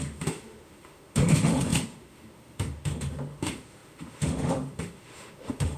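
Small ball knocking against a door-mounted mini basketball hoop and bouncing, with a few thuds about a second and a half apart.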